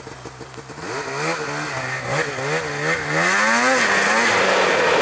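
Snowmobile engine, an 858 in its break-in period, running at low revs with its pitch rising and falling several times on the throttle, climbing to a brief higher rev about three and a half seconds in, then settling to a steady speed as track noise builds.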